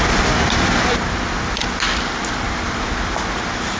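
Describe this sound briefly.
Sharp knocks of a baseball being struck and caught during infield fielding practice.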